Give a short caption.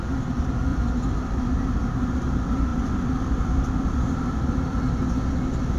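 Diesel-electric BNSF freight locomotives passing at low speed: a steady engine rumble with a droning tone.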